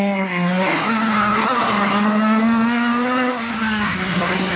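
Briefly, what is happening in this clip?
Rally car engines working through a corner.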